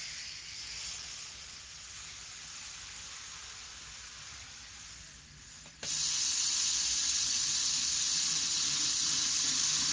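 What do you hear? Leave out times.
Micro Ace N-gauge model train (JR Kyushu 783 series) running on sectional track.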